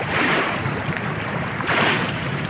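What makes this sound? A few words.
waves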